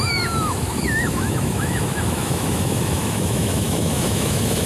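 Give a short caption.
Ocean surf breaking and foamy backwash washing up the sand, with wind buffeting the microphone as a steady low rumble.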